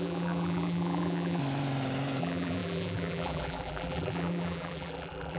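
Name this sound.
diesel engine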